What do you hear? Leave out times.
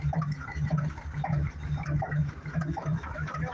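Large antique flywheel stationary engine running under its own power just after being belt-started, its exhaust chuffing in a slow, even beat.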